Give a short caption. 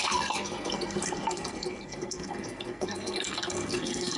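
Ginger beer base (strained ginger tea with lemon juice and ginger bug) being poured from a glass bowl through a plastic sieve and funnel into a large glass jar, splashing and trickling steadily.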